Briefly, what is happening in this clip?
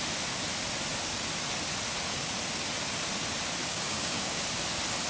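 Waterfall pouring down a rock face into a pool: a steady, hissing rush of falling water.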